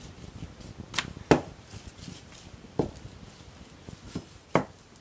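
Samosa pastry being rolled out with a wooden rolling pin on a floured worktop: five sharp, irregularly spaced knocks of the pin and hands against the surface over a faint rustle of rolling.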